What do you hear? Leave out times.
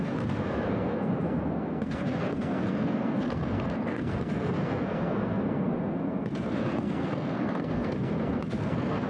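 Aerial fireworks display: many shells bursting in quick succession. Sharp bangs come over a dense, continuous wash of blasts and their echoes.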